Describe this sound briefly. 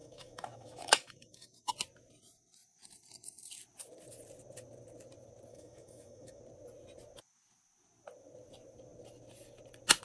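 Hands handling small plastic containers and slime decorations: scattered sharp plastic clicks and taps.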